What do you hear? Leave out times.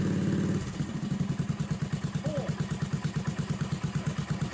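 Yamaha SR400's air-cooled single-cylinder four-stroke engine running loud, held at raised revs on the throttle.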